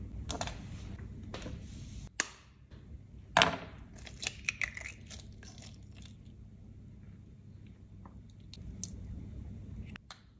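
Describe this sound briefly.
Eggshells being cracked and pulled apart by hand while separating eggs: a few sharp cracks and short crackly rustles of shell, spread out with quiet gaps between.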